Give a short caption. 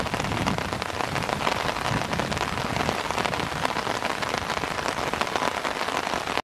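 Steady rain falling and pattering, broken by a few very short silent gaps.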